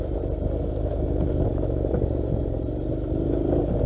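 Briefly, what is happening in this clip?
Honda NC700's 670 cc parallel-twin engine running steadily at low revs while the motorcycle rides a dirt track, its pitch rising and falling gently with the throttle over a low rumble.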